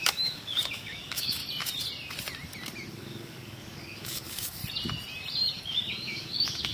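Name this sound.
birds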